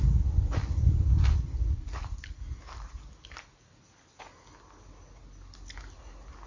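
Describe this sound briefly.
Handling noise from a phone camera being moved and set in place.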